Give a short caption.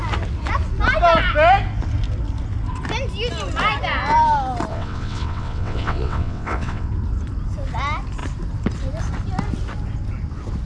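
Voices shouting and calling out across a youth baseball field, in several short bursts over a steady low rumble of background noise.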